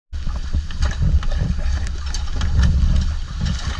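After a brief moment of silence, wind rumbles on the microphone over open water, with small clicks and knocks from gear and water around an inflatable dinghy.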